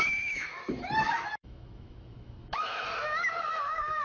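Frightened screaming with sharp rising glides, cut off after about a second and a half. After a short quiet gap, a second long, high scream starts and holds, wavering slightly in pitch.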